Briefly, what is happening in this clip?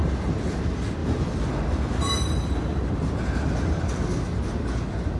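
CSX freight train cars rolling past close by on street-running track: a steady low rumble of wheels on rail.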